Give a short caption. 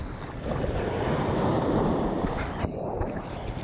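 Rough-sea waves breaking over a shore rock and surging around an action camera held at water level, with wind buffeting the microphone.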